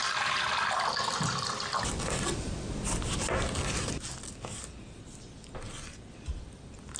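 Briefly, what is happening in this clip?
Kitchen preparation sounds: water splashing in a small stainless steel pot as tomato slices go in.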